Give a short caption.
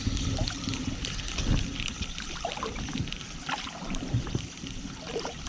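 Creek water sloshing and splashing, with irregular knocks and splashes throughout.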